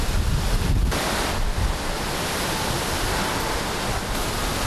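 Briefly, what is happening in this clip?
Wind blowing outdoors and buffeting the microphone: a loud, steady rushing noise with gusty low rumbling.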